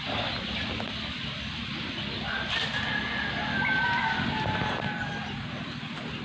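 A rooster crowing once, a drawn-out call about two and a half seconds in that rises near its end, over a low steady rumble; a couple of sharp clicks follow around five seconds.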